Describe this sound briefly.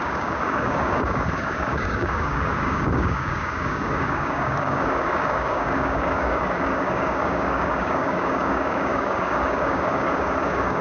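Steady wind rush on the microphone while riding a Cyrusher XF800 e-bike.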